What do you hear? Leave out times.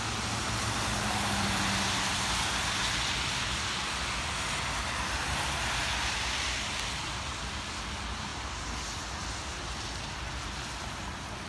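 Cars passing close by on a rain-wet road, their tyres hissing and each pass swelling and fading, over a steady low rumble.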